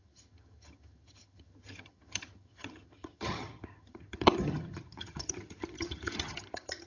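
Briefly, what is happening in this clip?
Used engine oil from a KTM EXC pouring out of the opened drain plug into a metal drain bowl.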